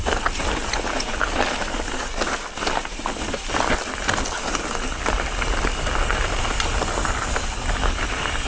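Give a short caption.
Ibis Ripmo v2 full-suspension mountain bike descending rocky trail at speed: steady rushing wind noise on the microphone, with the tyres crunching over loose rock and the bike clattering and rattling over the chunk.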